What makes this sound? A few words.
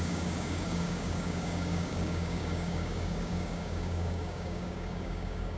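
diesel train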